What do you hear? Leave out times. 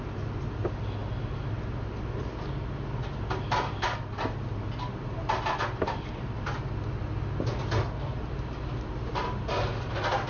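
Kitchen prep clatter.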